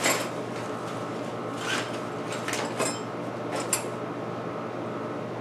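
Packing material and a plastic hardware bag being handled: a few short rustles and crinkles in the first four seconds, over a steady background hum.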